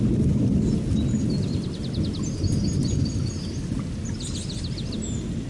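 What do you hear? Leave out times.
Steady low rumbling noise.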